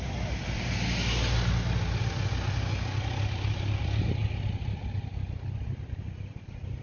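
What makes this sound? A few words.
road traffic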